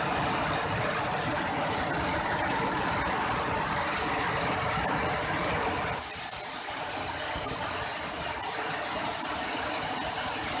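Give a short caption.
Dry coffee-bean huller driven by a small petrol engine, running steadily with a dense mechanical clatter and whir as dried coffee cherries pass through and are hulled.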